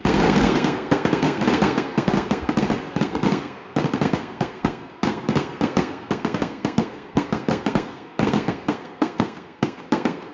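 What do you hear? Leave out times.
Aerial firework shells bursting in a display.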